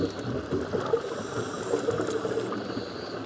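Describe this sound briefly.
Scuba regulator breathing recorded underwater.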